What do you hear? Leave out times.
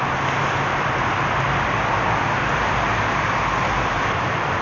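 Steady outdoor background noise, an even rush with no distinct events and a faint low hum underneath.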